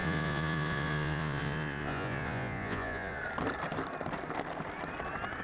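Electric motor and propeller of a Durafly Tundra RC plane, its steady whine winding down about one and a half seconds in as the throttle is cut. A short run of sharp clicks and knocks follows, as the plane rolls on the cracked runway. The motor whine rises again near the end as it spools back up.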